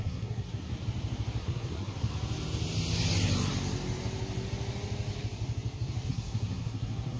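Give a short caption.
Road traffic passing close by: motor tricycles, cars and a truck go by one after another over a steady low engine hum.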